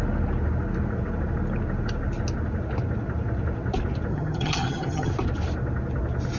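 Steady low background rumble, with a few faint short clicks of chewing and mouth sounds in the second half.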